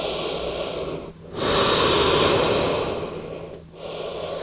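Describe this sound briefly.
A yoga practitioner's slow, audible breaths through the microphone.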